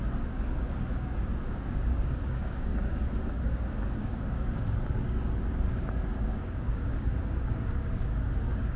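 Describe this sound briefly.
Steady city road traffic: cars passing on a busy street, heard as an even, continuous noise with no single standout event.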